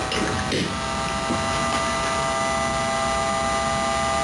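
Steady electrical hum with several steady overtones from an HHO electrolysis generator rig running at 10 volts and drawing over 40 amps. There is a faint click about half a second in.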